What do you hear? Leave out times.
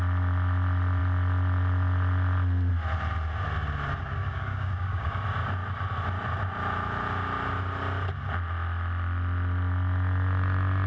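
Onboard sound of a Formula Vee's air-cooled Volkswagen flat-four engine running hard on track, its note climbing slowly as revs build.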